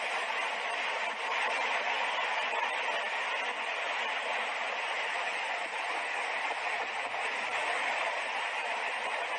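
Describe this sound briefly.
Landslide: rock, earth and dust cascading down a steep mountainside, making a steady rushing noise.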